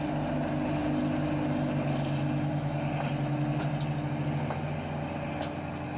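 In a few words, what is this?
railcar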